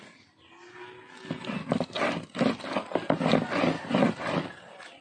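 Stone roller ground back and forth over a granite grinding slab (ammikkal), crushing wet leaves into a paste: a run of rough grinding strokes, a few a second, starting about one and a half seconds in and stopping near the end.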